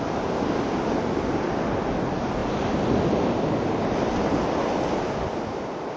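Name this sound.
surf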